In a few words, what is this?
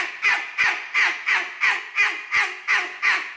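cockatoo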